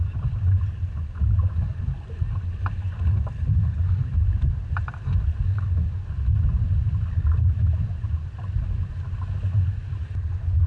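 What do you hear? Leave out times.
Wind rumbling on the microphone of a camera mounted on a small sailing dinghy under way, with water washing along the hull.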